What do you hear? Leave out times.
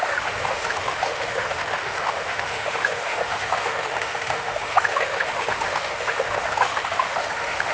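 Steady rushing, water-like noise, like a flowing stream, with a fine crackle throughout.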